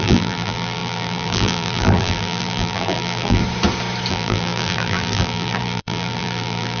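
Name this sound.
kitten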